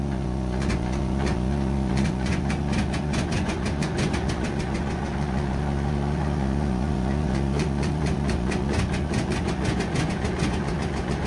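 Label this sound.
tractor engine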